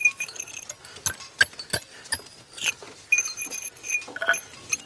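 Hammer striking a steel chisel to cut a small hole in sandstone for a splitting wedge: irregular sharp metallic clinks, some ringing briefly.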